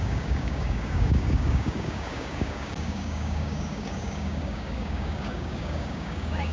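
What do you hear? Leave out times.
Steady low drone of motorboat engines on the canal, with people talking faintly in the background.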